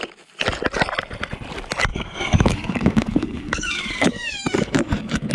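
Kea pecking and biting at a GoPro camera, its beak right on the microphone: a fast, irregular run of sharp knocks and scrapes on the plastic housing, with a short call falling in pitch about three and a half seconds in.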